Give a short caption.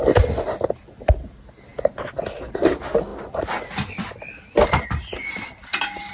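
Metal-on-metal knocks, clicks and rubbing as a Harley-Davidson Road King front fork tube is worked in its triple clamps.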